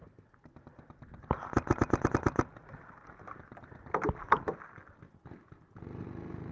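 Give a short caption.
Paintball marker firing in rapid bursts of sharp pops.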